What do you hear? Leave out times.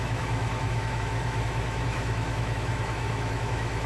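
Steady low mechanical hum of a kitchen appliance.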